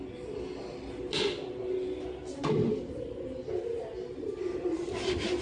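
Two sharp knocks of kitchen things being set down out of sight, the first about a second in and the loudest, the second about a second later. Near the end comes a quick run of light scrapes and taps as hands grip the aluminium cake pan on the tablecloth, all over a low steady hum.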